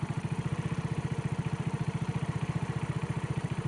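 Trailmaster 150 XRX dune buggy's 150cc four-stroke single-cylinder engine idling steadily with an even, rapid beat, just started on a newly fitted replacement carburetor and warming up.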